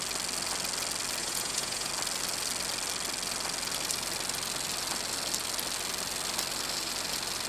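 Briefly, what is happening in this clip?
Film projector running: a steady whir and hiss with a few faint clicks.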